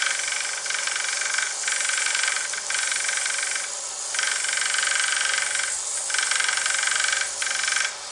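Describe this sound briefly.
Small benchtop belt sander running.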